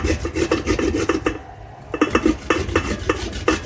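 Zucchini being grated on the large holes of a stainless-steel box grater: quick, repeated rasping strokes, with a short pause about one and a half seconds in before the strokes resume.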